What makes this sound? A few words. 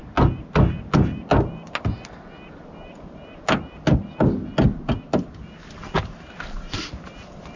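hand tool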